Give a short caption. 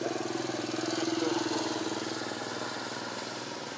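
A motor vehicle passing by.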